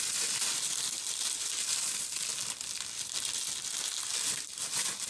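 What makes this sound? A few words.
plastic bag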